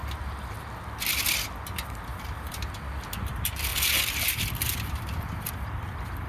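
Gloved hands pressing minced meat into a hollowed-out onion: soft squelching and crunching, with a steady low rumble underneath. Two short rustling bursts come about a second in and again about four seconds in.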